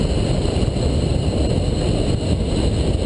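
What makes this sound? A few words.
car engine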